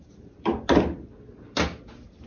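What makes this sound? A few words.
plastic stamp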